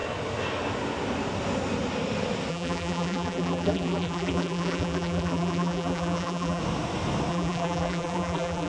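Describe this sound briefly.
An easyJet Airbus airliner's twin jet engines running at taxi power: a steady rush with a faint high whine that drifts slightly in pitch.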